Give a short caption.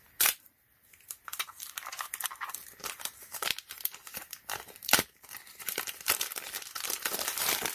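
Clear plastic wrap being pulled and peeled off a new clamp meter.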